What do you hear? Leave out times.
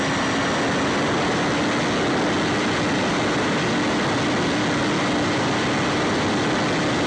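Electric motor and pusher propeller of a Bix3 FPV model plane in flight: a steady whine over rushing wind noise.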